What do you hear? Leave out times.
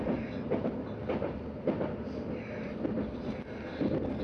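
Running noise inside the EPg electric multiple unit at speed: a steady rumble of wheels on the rails, broken by irregular short clicks.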